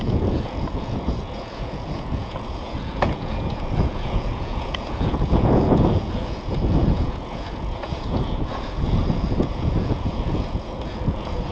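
A hardtail mountain bike rolling along a paved street, with wind buffeting the microphone in uneven gusts. A couple of sharp clicks come from the bike, about two and a half and four and a half seconds in.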